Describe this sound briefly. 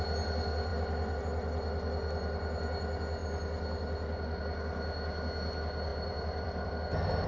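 Renfe class 333 diesel-electric locomotive running as it moves slowly along yard tracks with a train of empty wagons.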